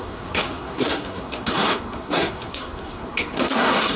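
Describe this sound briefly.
Large cardboard shipping box being opened by hand: a run of sharp taps, scrapes and cardboard rustling as the top flaps are pulled apart and the contents handled.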